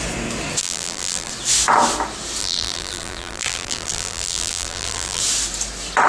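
Hands pressing and rubbing soft, oiled msemmen dough on a countertop. Two short, louder pitched sounds come about one and a half seconds in and near the end, with a sharp click between them.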